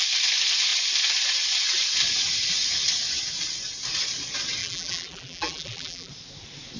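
Wet, rinsed browned ground beef sizzling as it is poured back into a hot frying pan. The sizzle is strongest at first and fades gradually, with a couple of light knocks near the end.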